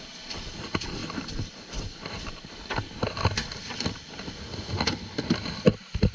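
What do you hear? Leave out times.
Small waves washing onto a shingle beach, with wind gusting on the microphone and scattered knocks throughout.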